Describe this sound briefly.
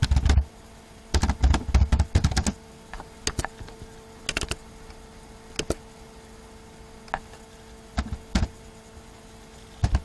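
Computer keyboard typing: sharp keystrokes in irregular bursts with short pauses between.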